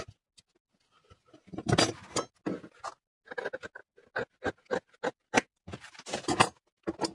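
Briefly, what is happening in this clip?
Steel shears cutting through a sheet of thick leather, in runs of quick snips with short pauses between them.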